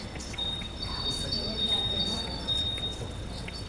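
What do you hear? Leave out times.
High, tinkling chime tones: many short ringing notes overlapping and repeating over a faint low murmur.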